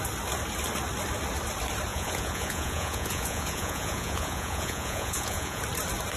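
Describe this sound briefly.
Steady rain falling on leafy tree foliage: an even hiss dotted with the sharper ticks of single drops landing close by.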